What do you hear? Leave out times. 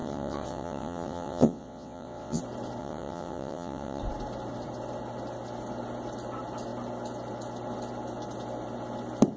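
Saltwater aquarium's pump and water circulation running with a steady low hum and a water rush, broken by a few sharp clicks or knocks, four of them loud.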